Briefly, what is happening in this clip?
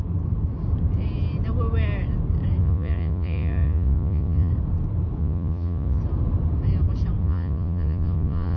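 Road and engine noise inside a moving car's cabin: a steady low rumble, with a woman's voice talking at times over it.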